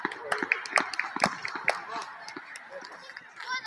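Children shouting and calling in high, shrill voices, with several sharp knocks in the first two seconds and one loud, high-pitched yell near the end.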